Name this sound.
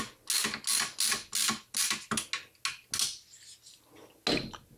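screwdriver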